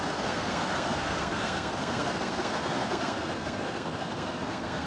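The American Falls at Niagara roaring: a loud, steady rush of heavy falling water crashing onto the rocks below.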